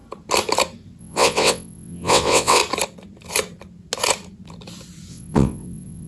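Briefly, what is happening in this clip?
Hard plastic clicks and knocks from a Hulk Mighty Muggs figure being handled and its head pressed down to switch its face expression.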